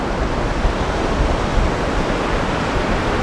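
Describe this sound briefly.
Sea surf washing steadily on the shore.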